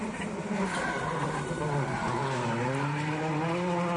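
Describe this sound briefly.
Citroën C3 WRC rally car's turbocharged four-cylinder engine revving hard as it drives through the turns of the course. Its pitch repeatedly falls and climbs as it slows and accelerates.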